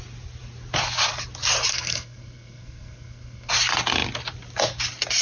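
A picture book's paper pages being handled and turned: a few soft swishes, with a sharp tap just before the end.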